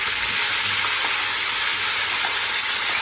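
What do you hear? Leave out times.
Pieces of meat sizzling in hot oil in a stainless-steel pot.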